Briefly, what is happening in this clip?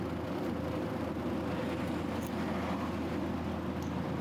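A motor engine running steadily.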